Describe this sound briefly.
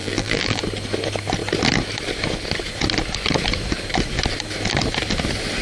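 Skiing down a tracked, chopped-up snow trail: a run of irregular sharp clicks, knocks and scrapes as the gear slides and chatters over the lumpy snow.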